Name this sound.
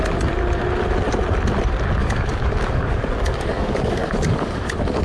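electric scooter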